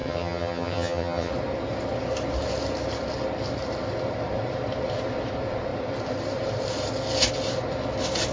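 Soft rustling and small clicks of artificial flower stems being handled and pushed into an arrangement, over a steady low hum. One sharper click comes about seven seconds in.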